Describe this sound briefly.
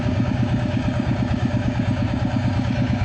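Old single-cylinder diesel engine of a two-wheel hand tractor running steadily with a fast, even chug while it pulls steel cage wheels through wet paddy mud. The level dips briefly a few times.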